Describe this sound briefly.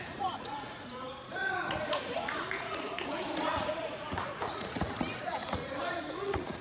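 Basketball game sounds in a large hall: a ball bouncing on the court and players and spectators talking, with a few short high-pitched squeaks.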